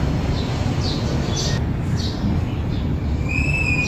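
Birds chirping in short calls over a steady low rumble. About three and a half seconds in, a long, steady whistled note begins.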